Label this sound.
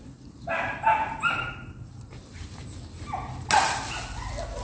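dog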